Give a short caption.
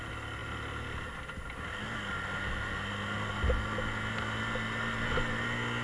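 Mondial Drift 125 motorcycle engine running under way on a rough uphill road.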